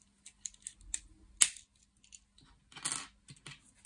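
Plastic LEGO bricks clicking as they are handled and pressed together: a scatter of short sharp clicks, the loudest about one and a half seconds in, and a brief clatter near three seconds.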